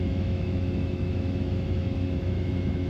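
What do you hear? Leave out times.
Cabin noise of an Embraer 190 jet.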